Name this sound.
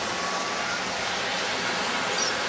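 traffic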